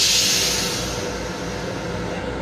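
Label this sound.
hand dryer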